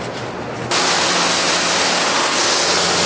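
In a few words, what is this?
pressure washer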